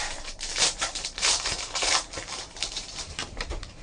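Foil trading-card pack being torn open and its wrapper crinkled in the hands: a dense run of sharp rustling crackles that thins out near the end.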